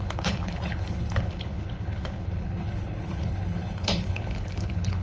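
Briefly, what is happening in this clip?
A metal ladle and mesh strainer clinking against a pot as boiled meat is scooped out of its broth. There are a dozen or so sharp, scattered clinks.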